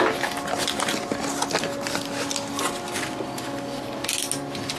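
Light clicks, taps and rustles of tools and sound-deadening pads being handled on a bare metal van floor, with a quick run of ratcheting clicks about four seconds in.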